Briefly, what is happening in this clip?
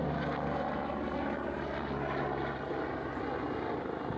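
Light helicopter flying overhead, its rotor and engine a steady low drone with slowly shifting pitch.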